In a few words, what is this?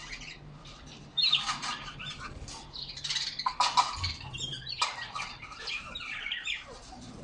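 canary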